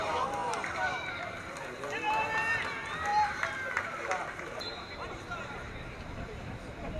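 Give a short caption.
Players and spectators shouting at a football match as a ball is played into the penalty area.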